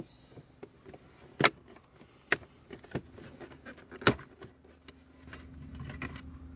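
Hard plastic dashboard trim clicking and knocking as a metal scraper blade pries the panel around the touchscreen loose, with several sharp cracks among lighter taps. A steady low hum comes in about halfway through.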